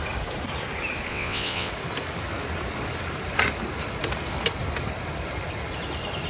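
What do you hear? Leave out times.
Outdoor ambience: a steady faint rush, like running water from a stream, with brief bird chirps and a few sharp clicks.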